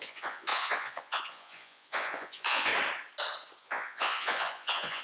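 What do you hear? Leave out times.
Table tennis rally.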